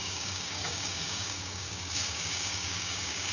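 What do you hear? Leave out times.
Marinated chicken breasts sizzling steadily on a ridged grill pan over a gas flame.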